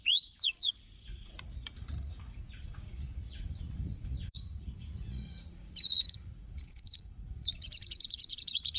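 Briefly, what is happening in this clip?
White-rumped shama singing in bursts of varied phrases: clear whistles, rapid trills and fast sweeping runs, with short pauses between them.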